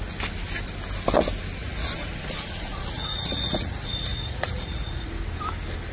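Unfired clay bricks being handled and set onto a stack: one sharp knock about one and a half seconds in, with a few softer taps and scrapes.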